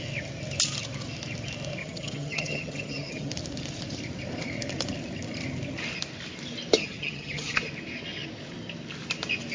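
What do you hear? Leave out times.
Small fire of dry twigs and straw crackling, with sharp pops now and then over a steady noise.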